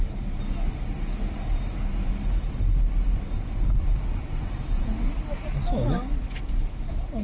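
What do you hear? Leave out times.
Slow-moving car heard from inside the cabin: a steady low engine and tyre rumble.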